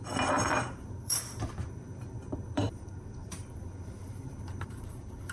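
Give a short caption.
Kitchen prep sounds.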